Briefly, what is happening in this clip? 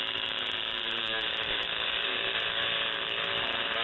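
Tattoo machine buzzing steadily as the needle works ink into the skin.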